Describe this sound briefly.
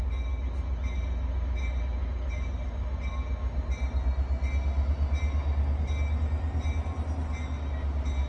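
EMD F40PH-2 diesel locomotive approaching slowly.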